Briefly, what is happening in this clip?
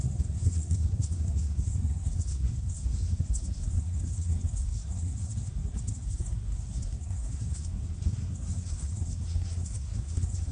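A horse's hooves trotting on a sand arena, a faint patter of many small irregular beats under a steady low rumble.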